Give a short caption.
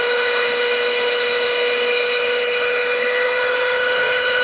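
CNC router spindle running with a steady high whine while milling a wooden slat, with cutting noise underneath.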